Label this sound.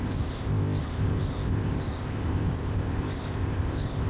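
chirping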